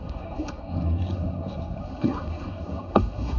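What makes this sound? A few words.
hydrofoil fin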